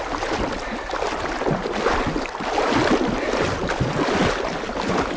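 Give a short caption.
Water sloshing and swishing around a person's chest waders as he wades through a shallow creek, in a rough rhythm of strides.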